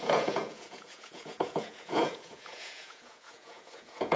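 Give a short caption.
Glass microwave turntable plate being wiped with a paper towel and handled, with a few knocks of the glass.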